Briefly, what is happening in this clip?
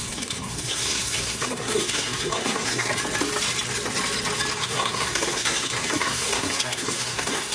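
Coinstar coin-counting kiosk taking in a tray of mixed US coins (quarters, dimes, nickels and pennies): a steady, dense stream of coins clattering as they are fed through and counted.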